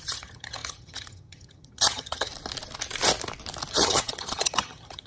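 Wrapper of a Panini Fortnite Series 1 trading card pack being torn open and crinkled by hand: a run of crackling rips, the sharpest about two seconds in, with more strong ones around three and four seconds.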